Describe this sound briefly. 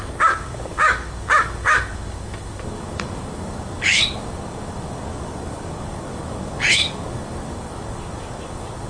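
Corvid calling.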